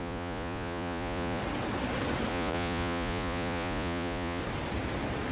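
A breeze blowing outdoors: a steady, even rush of wind that grows a little louder about one and a half seconds in, with one faint click about two and a half seconds in.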